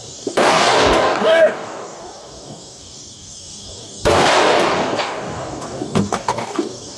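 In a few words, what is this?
rifle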